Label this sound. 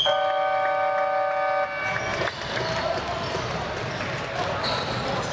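buzzer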